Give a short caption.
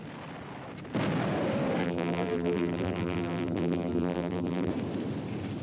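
Steady rumbling background of battle.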